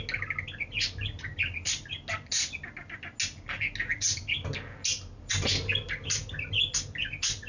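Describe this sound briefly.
A pair of budgerigars warbling and chattering, with frequent sharp chirps.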